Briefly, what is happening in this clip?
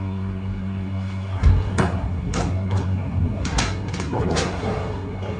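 1992 Stricker hydraulic elevator humming steadily as the car rises.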